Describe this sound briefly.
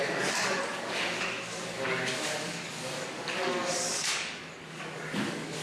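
Voices talking indistinctly around a meeting table, with papers rustling as documents are leafed through.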